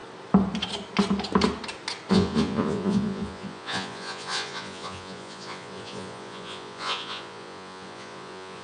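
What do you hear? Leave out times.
Tap water running steadily into a sink while a hand tool scrapes and clicks against a boiled bear jawbone in bouts of quick strokes.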